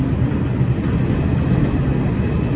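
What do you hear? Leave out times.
Inside a 2001 Bombardier R142 subway car as it runs along the track, with a steady, loud rumble of wheels on rail and a few sharp clicks over the rail joints.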